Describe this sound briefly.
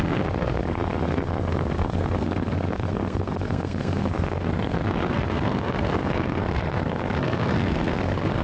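Steady hum of electric motors and propellers with wind rushing over the microphone, heard from a camera riding on a flying RC aircraft.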